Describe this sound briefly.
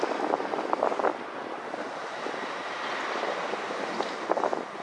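Road and wind noise from a car driving along a city street: a steady rushing noise that swells somewhat later on, with a few brief clicks.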